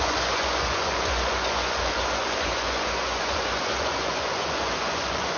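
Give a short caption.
Model train running on the layout's track, here a model Class 52 Western diesel hauling maroon coaches: a steady rumble of wheels on rail.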